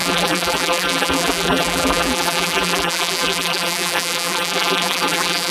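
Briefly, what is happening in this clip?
Steady rush of a waterfall.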